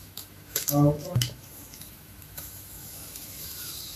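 Masking tape being worked loose from the edge of a watercolour painting: a few light clicks and taps, a brief hum of a voice about a second in, then a faint, slowly rising rasp as the tape starts to peel off the paper.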